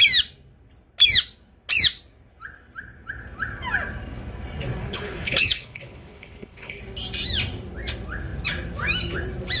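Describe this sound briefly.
Rose-ringed parakeet calls.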